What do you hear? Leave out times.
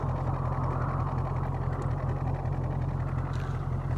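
Audi S6's 4.0-litre twin-turbo V8 idling steadily, a deep even drone.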